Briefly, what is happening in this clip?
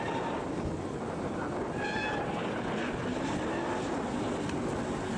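Chevrolet Firenza Can Am rally car's 302 small-block Chevrolet V8 running hard as it drives through the stage.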